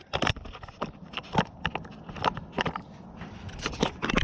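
Hand tools and fasteners clinking and clicking, in irregular sharp clicks that bunch together near the end.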